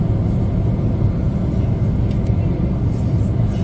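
Jet airliner cabin noise heard from inside the cabin: a deep, even rumble of engines and airflow, with a few faint clicks about two seconds in.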